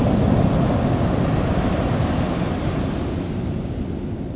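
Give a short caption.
Ocean surf.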